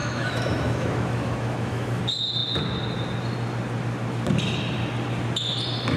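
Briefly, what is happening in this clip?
A basketball game in a gym: a ball bouncing repeatedly on a hardwood court, with short high sneaker squeaks and indistinct shouts from players and onlookers echoing in the hall, over a steady low hum.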